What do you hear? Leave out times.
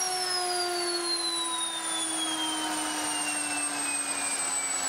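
Homemade turbocharger-based jet engine running with a steady high whine over a rushing noise.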